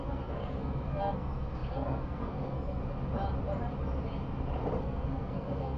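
Steady running noise inside a 681-series electric limited-express train at speed, as heard from within a motor car: an even, low rumble of wheels on rail and the car body, with no sharp events.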